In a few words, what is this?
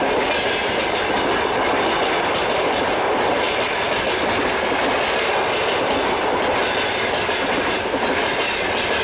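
passenger train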